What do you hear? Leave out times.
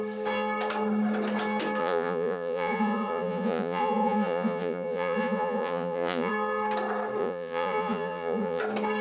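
Church bells rung full-circle by ringers pulling bell ropes, the bells of a small ring striking one after another in a steady repeating rhythm.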